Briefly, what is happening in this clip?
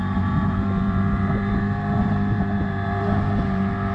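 Small outboard motor on a fishing boat running steadily under way.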